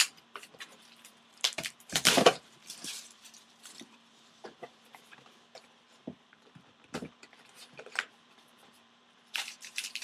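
Plastic shrink wrap being torn and crinkled off a cardboard trading-card box, in scattered short bursts, the loudest about two seconds in, then the box being handled and opened.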